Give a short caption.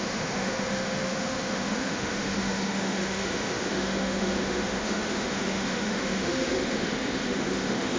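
Robot vacuum running steadily over a tile floor, a constant motor and brush hum with a couple of faint clicks.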